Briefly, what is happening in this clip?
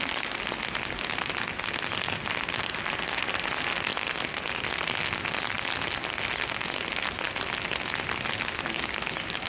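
Steady light rain pattering and crackling on wet pavement.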